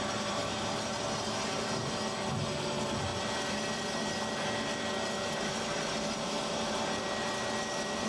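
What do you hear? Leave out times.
Hyd-Mech S23-A horizontal bandsaw running under power.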